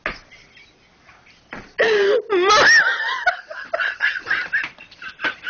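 A woman laughing hard, starting about one and a half seconds in: a low burst rising into a high squeal, then short broken bursts of laughter.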